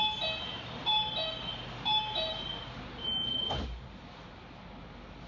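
Metro train door-closing warning: a two-note falling chime repeating about once a second, then a longer steady beep, and the sliding doors shutting with a thud about four seconds in. Afterwards there is only the steady hum of the train.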